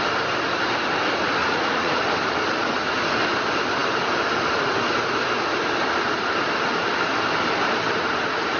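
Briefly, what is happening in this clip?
Heavy rain falling in a steady, even hiss, with no letup.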